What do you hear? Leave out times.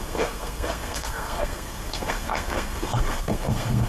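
Close-miked eating: irregular crisp crunching and chewing of snack cookies and a rolled wafer stick soaked in strawberry milk and shaved ice, with wet mouth sounds between bites.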